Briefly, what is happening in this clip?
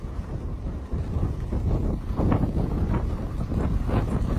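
Wind buffeting the microphone of a camera carried down a ski run.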